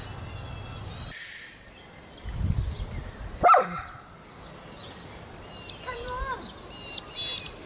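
A small dog, the toy poodle, gives one short sharp yap about three and a half seconds in, the loudest sound here. Birds chirp faintly around it.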